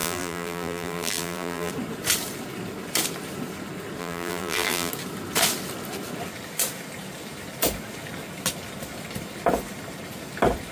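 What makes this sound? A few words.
knocking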